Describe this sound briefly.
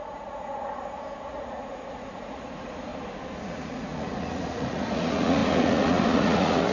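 Diesel multiple-unit passenger train running through the station on the near track.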